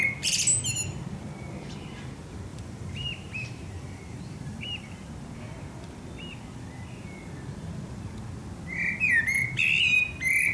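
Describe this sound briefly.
Male Eurasian blackbird singing.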